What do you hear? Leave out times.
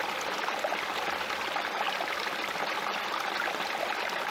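Small spring creek trickling and splashing over rocks in a steady flow.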